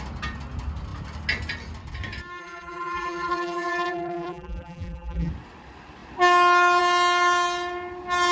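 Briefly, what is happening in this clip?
Indian Railways locomotive's air horn: a short blast.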